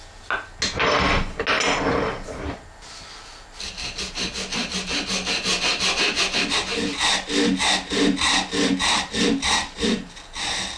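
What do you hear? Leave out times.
Handsaw cutting a thin strip of wood, in two long spells of quick, even back-and-forth strokes. Before the sawing there are a few knocks of wood being handled on the bench, and after it scattered small taps.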